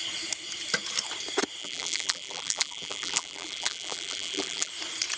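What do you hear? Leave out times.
A steady chorus of night insects, with frequent irregular clicks and taps over it.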